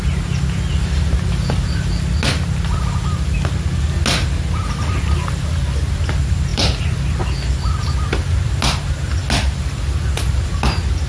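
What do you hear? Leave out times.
A machete blade striking bamboo as it is chopped and split, about eight sharp knocks at irregular intervals over a steady low hum.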